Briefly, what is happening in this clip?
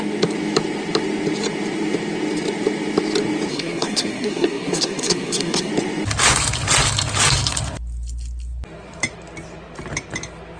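Kitchen knife slicing a thin egg omelette into strips on a bamboo cutting board: irregular knife taps against the wood over a steady hum.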